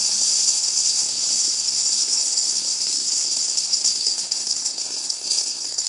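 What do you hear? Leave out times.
Small servo motor and plastic gear train of a TowerPro MG996R converted to continuous rotation, running by itself: a thin high whirring hiss with a fine rattle.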